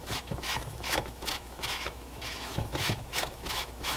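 Metal pipe being twisted to work it out of cured rigid polyurethane casting foam in a silicone skull mold: a string of short rubbing scrapes, about two to three a second.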